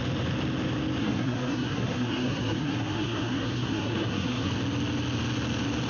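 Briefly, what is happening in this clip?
Orange Allis-Chalmers farm tractor's engine running hard and steady under full load as it pulls a weight-transfer sled.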